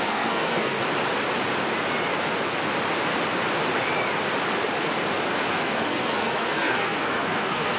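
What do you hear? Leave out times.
River water rushing over rocks and rapids, a steady, even rush of white water with no breaks.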